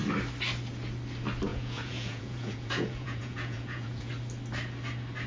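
Pembroke Welsh corgi puppies panting as they play, with a few short sounds, the loudest right at the start.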